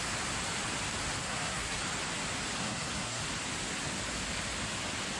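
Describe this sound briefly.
Small mountain waterfall cascading over rocks into a pool: a steady rushing of water.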